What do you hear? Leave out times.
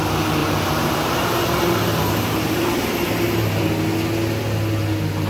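Diesel engines of heavy loaded Tata tipper trucks running on a hairpin ghat road.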